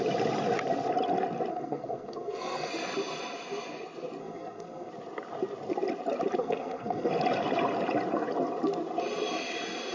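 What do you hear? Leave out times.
A scuba diver breathing through a regulator underwater: short hissing inhalations alternate with longer gurgling rushes of exhaled bubbles, about five breaths in a slow, regular rhythm.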